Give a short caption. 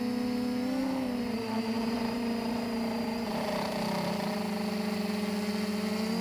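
Quadcopter motors and propellers humming steadily, their pitch dipping and rising briefly several times as the throttle changes during flight.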